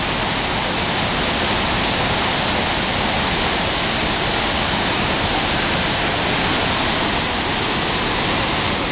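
Large waterfall in heavy flow: a steady, loud rush of falling water.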